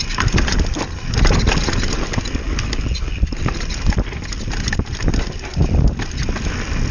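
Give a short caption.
Downhill mountain bike going fast over a rough dirt trail: a continuous clatter of knocks and rattles from the tyres, chain and suspension hitting roots and rocks.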